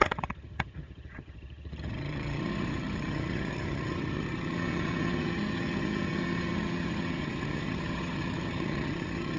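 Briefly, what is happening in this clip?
ATV engine running steadily under load as the quad climbs a rough, rocky dirt track.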